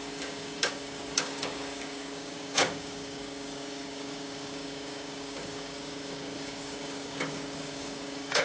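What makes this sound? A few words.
locking pliers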